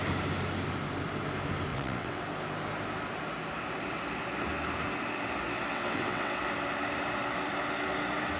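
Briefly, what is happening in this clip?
Diesel engines of light trucks passing one after another on a steep hill road: a steady engine drone that swells as each truck comes close.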